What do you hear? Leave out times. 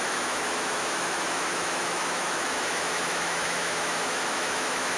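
Model airplane's motor and propeller heard from the aircraft itself in flight: a loud, steady rushing drone whose pitch steps up and down a little with the throttle.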